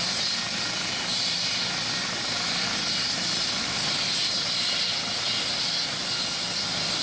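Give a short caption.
Eurocopter EC135 air-ambulance helicopter running on the ground before lift-off: a steady turbine whine over the rush of the turning rotors.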